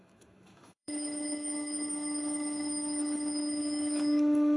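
Mechanical twin-bell alarm clock with stamped steel bells, ringing continuously. The ringing starts abruptly about a second in, and its highest tones drop out a little after four seconds while the lower ringing carries on.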